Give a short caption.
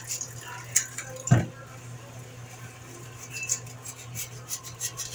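Kitchen tap running into a plastic tub in a stainless steel sink, under a steady low hum.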